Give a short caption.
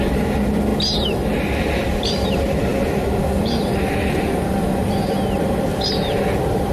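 Steady rainfall, with a bird calling over it.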